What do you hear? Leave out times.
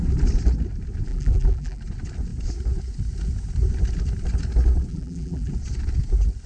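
Wind buffeting the microphone, mixed with scattered rattles and knocks from an electric mountain bike riding over a trail; the rumble swells and dips unevenly.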